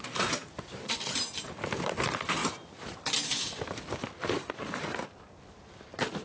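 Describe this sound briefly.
Metal camp fire-stand parts being handled and set up on a stainless-steel tray: irregular clinks, knocks and scrapes.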